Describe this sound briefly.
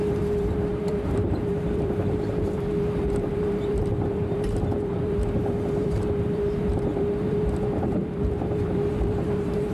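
Airbus A320-232 cabin noise while taxiing, heard inside the cabin: its IAE V2500 engines at idle and the air systems make a steady hum with one constant mid-pitched tone over a low rumble.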